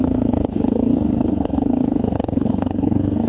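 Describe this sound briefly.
Honda CRF230L dual-sport motorcycle's single-cylinder four-stroke engine running steadily while riding a rough dirt trail.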